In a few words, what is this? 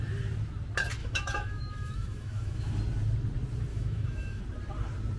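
metal clink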